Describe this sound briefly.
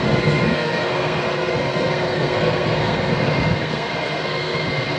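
Airbus A319 airliner's twin jet engines running at low taxi power as it taxis, a steady whine with several held tones over a rushing hiss.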